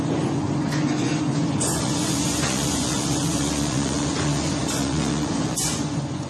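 Steady hum of food-packing machinery, with a hiss of air starting about one and a half seconds in and a sharp click about five and a half seconds in.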